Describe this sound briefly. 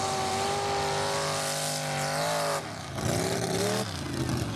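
Race pickup truck's engine at full throttle, its pitch climbing and holding high.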